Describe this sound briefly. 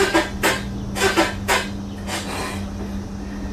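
A man breathing hard in quick, sharp breaths in rhythm with his bench press reps during a high-rep bodyweight set, often two breaths close together.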